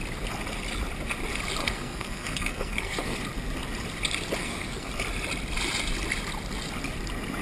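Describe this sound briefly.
Sea kayak moving through open ocean under paddle: water rushing and splashing along the hull and paddle blades dipping.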